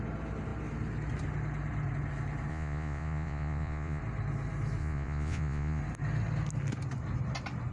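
Steady engine hum and road noise heard from inside the cab of a vehicle driving along a mountain road, with a few light clicks in the second half.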